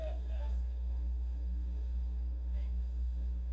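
Steady electrical mains hum in the church's sound system, a low unchanging buzz with a faint voice briefly about half a second in.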